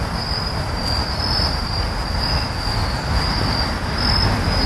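Crickets chirping: a faint, steady high trill in short, evenly repeating pulses.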